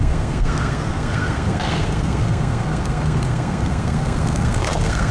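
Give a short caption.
Outdoor ambience.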